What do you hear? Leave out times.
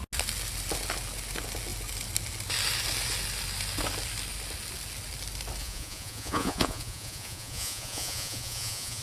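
Chicken wings sizzling on a wire grill over glowing charcoal: a steady hiss with occasional sharp pops.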